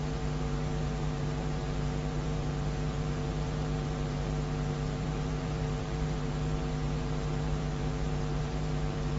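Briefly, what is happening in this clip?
Steady electrical mains hum, several unchanging tones over a layer of hiss.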